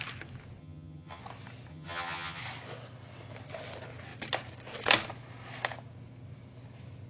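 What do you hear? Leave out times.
Leather being hand-stitched and handled: a few short scrapes and rustles of thread drawn through the leather and the leather moved on the table.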